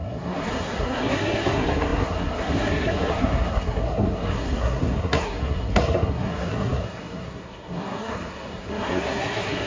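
BMW 2 Series coupe with an M Performance exhaust, its exhaust flap open, revved hard again and again, the engine note climbing and falling with each blip. Two sharp cracks come a little past halfway, and there is a brief lull before a last rev near the end.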